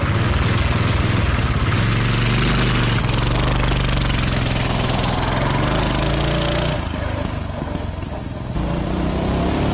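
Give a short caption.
Coleman CT200U mini bike's small single-cylinder four-stroke engine running hard at full throttle on a top-speed run.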